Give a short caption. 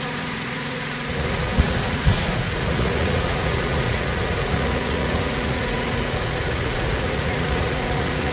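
Hot air balloon propane burner firing into the envelope during hot inflation.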